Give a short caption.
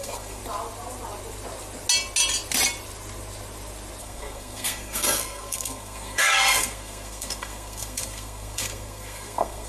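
Steel kitchen utensils and pots clinking and clattering as they are handled, in scattered sharp clanks.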